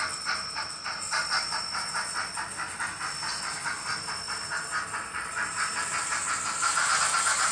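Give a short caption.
Model steam locomotive's Tsunami TSU-2200 DCC sound decoder playing steam exhaust chuffs through its speaker. The chuffs quicken as the locomotive picks up speed until they run together into a steady hiss.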